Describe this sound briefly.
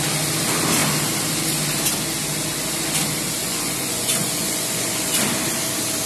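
LJT 4D250HLC paper core making machine running: a steady mechanical hiss and hum.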